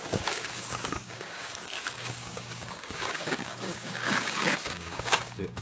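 White latex modelling balloons squeaking and rubbing against one another as they are twisted and bent by hand, with many short scratchy squeaks and some longer low groans.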